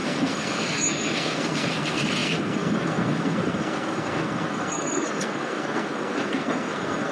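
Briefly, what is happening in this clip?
Reeves circular sawmill running without a cut, a steady mechanical din of the turning blade and drive with scattered small clicks.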